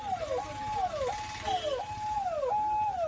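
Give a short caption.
Emergency vehicle siren sounding a repeating wail.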